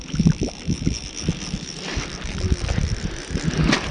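Irregular rumbling and rustling on a body-worn camera's microphone, from wind and clothing brushing it as the angler's arms work the rod to bring a perch up through the ice hole.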